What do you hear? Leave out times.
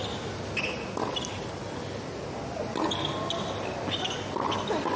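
Tennis balls being hit by rackets and bouncing on a hard court during a doubles rally: a dozen or so sharp pops at irregular intervals, quiet against a low steady hum.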